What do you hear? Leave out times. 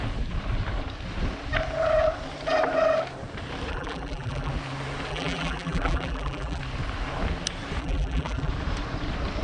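Wind buffeting a helmet-mounted camera's microphone over the rumble and rattle of a mountain bike's tyres and frame on a rough dirt trail descent.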